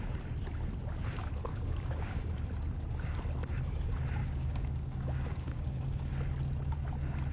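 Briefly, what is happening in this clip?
Boat motor running steadily with a low, even droning hum, over the wash of water and light wind noise.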